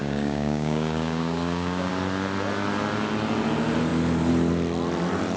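Classic racing sidecar motorcycle engine accelerating, its pitch rising steadily for about five seconds.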